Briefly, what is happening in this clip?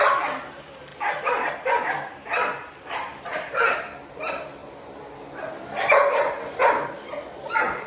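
Several young American bully puppies yipping and barking in quick short bursts as they play-fight.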